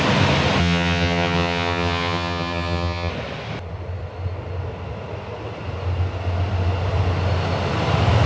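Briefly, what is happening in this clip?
Diesel locomotive running through a station.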